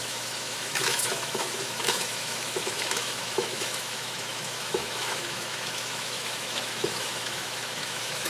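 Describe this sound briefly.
Diced bacon sizzling steadily as it renders in a soup pot.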